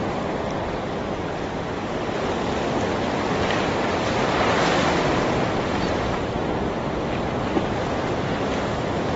公舘村, Lüdao Township - Small pier
In the Small pier, sound of the waves
Zoom H2n MS +XY
Taitung County, Taiwan, 31 October